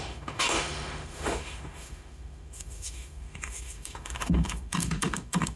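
Light clicks and taps of hands handling small plastic nail supplies on a tabletop: a couple of faint clicks in the first two seconds, then a quick run of sharp clicks in the last second and a half.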